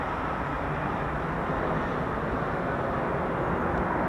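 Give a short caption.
F-35B jet in a slow short-takeoff/vertical-landing approach.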